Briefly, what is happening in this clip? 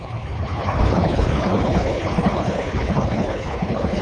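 Class 444 Desiro electric multiple unit passing close by on the rails.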